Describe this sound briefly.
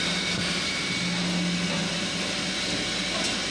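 SOWIN SZ-125E2 Swiss-type CNC lathe running with coolant flowing: a steady high whine over machine noise.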